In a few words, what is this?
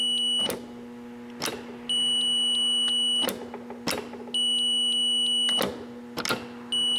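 multimeter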